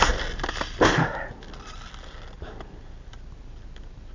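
Close rustling and crackling, dense and loud for about the first second and a half, then dropping to a low steady background with a few faint clicks.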